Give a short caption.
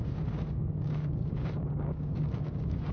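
Motorcycle running steadily on the move, with heavy wind buffeting the microphone in repeated gusts.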